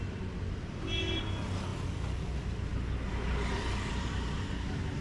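City street traffic: vehicle engines running steadily, with a short horn beep about a second in and a vehicle passing close near the middle.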